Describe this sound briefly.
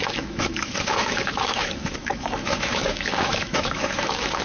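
Crumbly cement block broken and squeezed by hand in a tub of water: water sloshing and trickling, with irregular gritty crackles as the wet pieces crumble.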